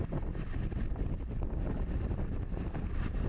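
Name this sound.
tractor engine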